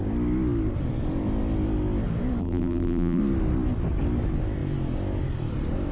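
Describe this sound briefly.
Husqvarna dirt bike engine running under the rider, its pitch rising and falling again and again as the throttle is worked over sand, over a heavy low rumble of wind on the microphone.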